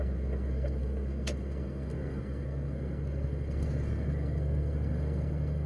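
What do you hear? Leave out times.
Vehicle interior noise while driving on a highway: a steady low engine drone with tyre and road noise.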